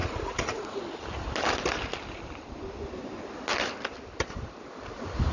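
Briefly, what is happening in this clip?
Fireworks going off: about ten separate sharp bangs and cracks, unevenly spaced, over a steady low rumble of surf.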